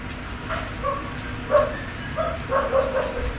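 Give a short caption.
An animal's short, repeated calls coming in irregular runs.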